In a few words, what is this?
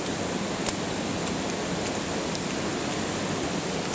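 water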